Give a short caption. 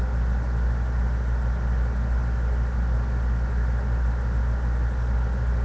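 A steady, unchanging low hum with a faint high tone above it, like a running motor or electrical hum.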